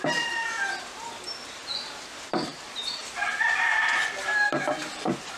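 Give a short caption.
Chickens calling, a rooster crowing with some clucking, several times over, broken by several sharp knocks.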